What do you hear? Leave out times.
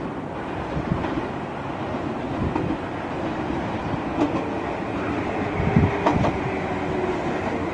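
JR East 211 series electric multiple unit arriving and slowing to a stop. Its wheels click over rail joints as it passes.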